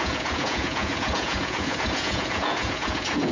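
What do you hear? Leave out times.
Sawmill engine running steadily at constant speed, a dense fast pulsing with a thin steady tone on top.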